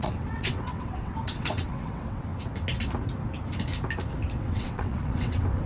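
A sharp carving knife scraping and prying dry bark off dead spruce wood: a string of short, irregular crackles and scratches.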